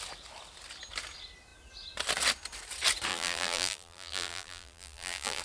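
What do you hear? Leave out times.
Aluminium foil crinkling and crackling in irregular bursts as gloved hands work the foil wrapped around a grilled veal rack.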